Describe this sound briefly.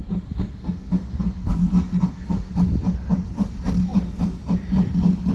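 GWR Large Prairie 2-6-2T steam tank engine working toward the listener, its exhaust beating in a rapid, steady rhythm that grows louder as it nears.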